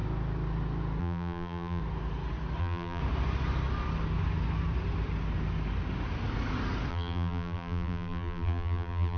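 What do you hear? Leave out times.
Street traffic: motor scooters and other vehicles running along the road close by.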